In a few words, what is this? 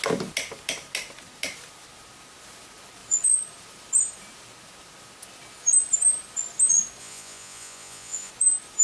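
drill press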